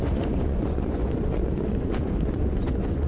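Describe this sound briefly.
Thunderstorm: a low, steady rolling rumble of thunder under rain.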